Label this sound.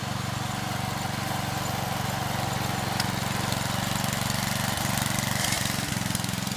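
lawn mower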